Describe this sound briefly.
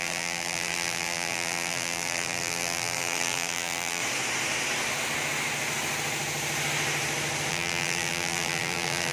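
Spray-painting equipment running steadily: the constant hum of its motor under the continuous hiss of the spray gun.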